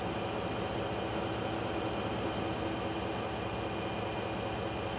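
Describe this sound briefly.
Large diesel generator engine running steadily under its Woodward 721 speed governor: a dense, even engine drone with several steady hum tones.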